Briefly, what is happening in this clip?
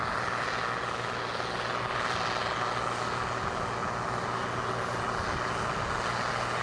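Massey Ferguson 750 combine harvester working flat out cutting and threshing wheat: a steady, unbroken engine and machinery drone with a low hum and a higher whine.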